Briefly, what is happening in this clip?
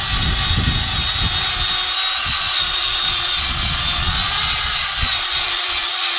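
Angle grinder running with its abrasive disc pressed against the steel of a railroad-track anvil, grinding down welds: a steady high whine over a gritty hiss. The pitch sags briefly a couple of times as the disc bears down.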